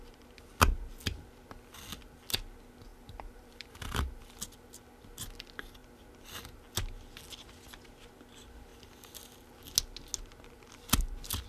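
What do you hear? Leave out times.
A Flexcut Whittlin' Jack folding knife cutting into a wood blank: short, irregular slicing and scraping cuts as V-cuts are carved around the piece.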